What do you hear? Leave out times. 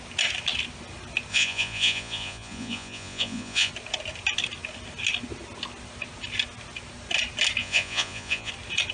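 Light, irregular clicks, some in quick little clusters, of 4.5 mm steel BBs and 3D-printed plastic parts being handled as the BBs are taken from a plastic tray and set into a printed roller cage on a shaft half.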